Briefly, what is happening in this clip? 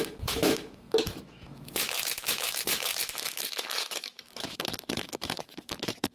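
Rustling, crackling handling noise on a phone's microphone as the phone is swung and gripped, a dense run of irregular crackles and clicks that thins out later on.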